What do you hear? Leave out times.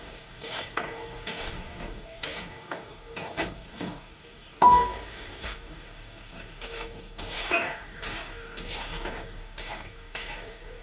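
Cauliflower florets frying in hot oil with a steady sizzle.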